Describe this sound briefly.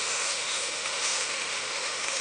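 Bacon sizzling in a hot cast-iron skillet on a cassette-gas single burner.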